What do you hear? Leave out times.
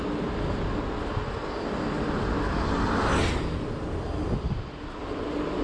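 Segway Ninebot F2 Pro electric scooter riding uphill at about 27 km/h.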